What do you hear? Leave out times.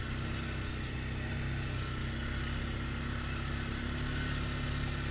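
ATV engine running steadily while riding a rough dirt trail.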